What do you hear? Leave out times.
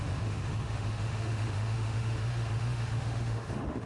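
Engine of a small vehicle running steadily with a low drone while driving along a dirt track.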